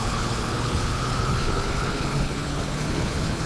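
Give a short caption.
Triumph Trident 660's three-cylinder engine pulling hard under way.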